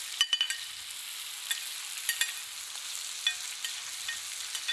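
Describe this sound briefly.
Chopped raw tomato, onion and green pepper sizzling in hot olive oil in an earthenware cazuela, over a steady frying hiss. Several short clinks of a metal spoon scraping the vegetables off a china plate into the pan.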